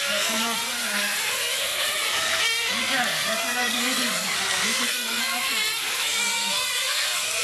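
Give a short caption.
Several radio-controlled racing cars' motors whining, the pitch rising and falling over and over as the cars accelerate and brake around the track.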